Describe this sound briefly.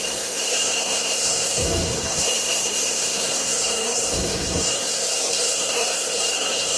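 Shop vac running steadily with its narrow hose sucking at hanging laundry, a constant whine over airflow hiss.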